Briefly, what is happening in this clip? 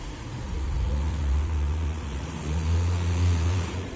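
Trucks passing close on a road.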